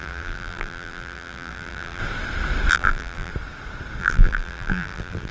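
Knocks and rustling of people scrambling down a brushy slope, gripping branches and stepping through dry leaves and twigs, over a steady hiss. A sharp knock about two and a half seconds in is the loudest, followed by a few more thumps and clicks about a second and a half later.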